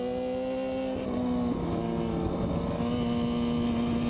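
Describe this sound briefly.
Motorcycle engine running under way, its pitch climbing and falling again and again as the throttle is opened and eased off.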